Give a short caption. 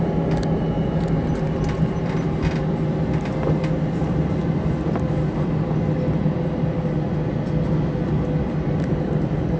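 Airbus A321 cabin noise while taxiing: the steady hum of the jet engines at low taxi power with cabin air, holding an even pitch throughout, with a few faint clicks and rattles.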